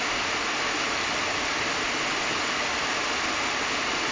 Barrage de Thurins - haut
Barrage de Thurins
en haut du barrage
Thurins, France, 7 November 2010, 17:23